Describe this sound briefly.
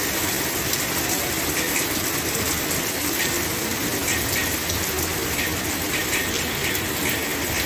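Steady rain falling on wet stone paving: an even hiss with many single drops ticking through it.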